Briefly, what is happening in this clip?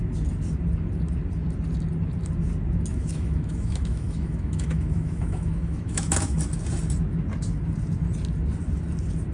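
Small metal clicks and clinks of watchmaker's tools and watch parts being handled on a bench, sparse.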